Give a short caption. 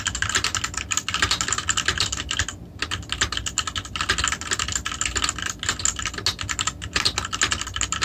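Fast, continuous typing on a mechanical keyboard with Gateron Yellow linear switches: a dense run of key clacks with a couple of short pauses.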